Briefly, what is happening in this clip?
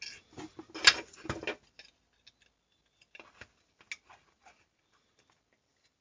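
A small mains transformer being handled and worked into a plastic charger case.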